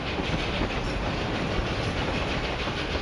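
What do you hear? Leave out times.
Narrow-gauge train heard from aboard, with the steady rumble and clatter of its wheels on the rails.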